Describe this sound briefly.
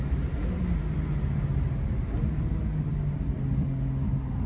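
A 2002 BMW M3's S54 straight-six engine, heard from inside the cabin, pulling hard with its pitch climbing slowly.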